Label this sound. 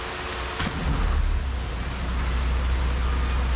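machinery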